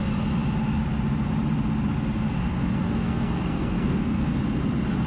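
John Deere 3350 tractor's diesel engine running steadily under load, heard from inside the cab while it pulls a Zmaj 222 corn picker through the corn.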